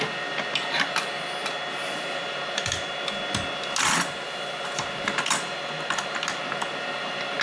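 Small metallic clicks and clatter of a server's LGA1366 CPU socket being opened by hand: the retention lever is unhooked and the load plate swung up. There are two louder clatters, about three and a half seconds in and near the end.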